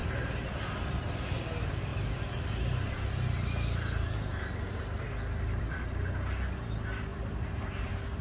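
Heavy-haulage truck's diesel engine running as it pulls a 176-tonne tank on a multi-axle trailer at walking pace, a steady low rumble, with a short thump right at the start.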